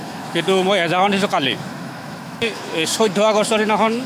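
A man talking in two phrases, with a steady background noise filling the pause between them.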